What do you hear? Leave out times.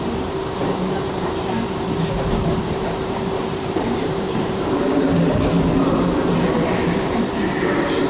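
Interior of a 1985 R62A New York City subway car in motion: steady wheel and track rumble with a constant hum, running past station platforms.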